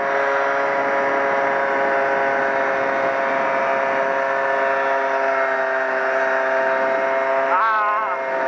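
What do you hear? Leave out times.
Honda PA50II Hobbit moped's small two-stroke single-cylinder engine running at a steady speed under way.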